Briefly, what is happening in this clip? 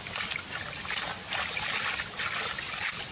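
Water splashing and trickling as hands wash raw meat in a woven basket dipped in river water. Small splashes come at irregular moments.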